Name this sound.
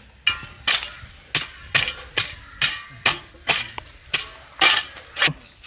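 knocking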